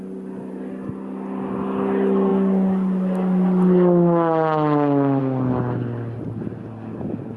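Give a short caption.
Extra 300L aerobatic plane, its six-cylinder Lycoming engine and propeller droning as it flies overhead.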